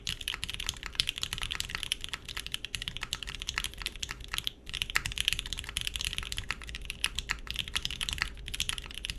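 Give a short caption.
Fast, continuous typing on a Moontower 60% custom mechanical keyboard: H1 switches lubed with 205g0 and filmed, tuned clip-in stabilizers, aluminium plate and ePBT keycaps. There are a few brief pauses.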